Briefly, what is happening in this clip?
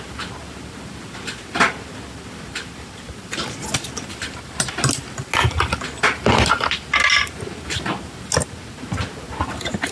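Scattered light clicks and taps of small tools being handled at a repair bench, as multimeter test probes are used and set down.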